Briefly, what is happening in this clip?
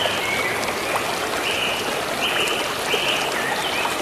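A stream rushing steadily over stones.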